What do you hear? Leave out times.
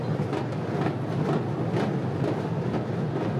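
A train running past steadily, its wheels clattering on the rails, with a continuous rumble and many irregular clicks.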